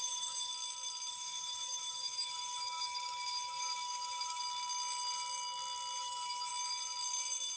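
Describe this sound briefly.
Fire alarm bell ringing continuously after a key-switch activation.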